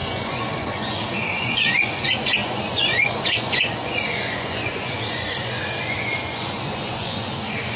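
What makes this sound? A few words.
bird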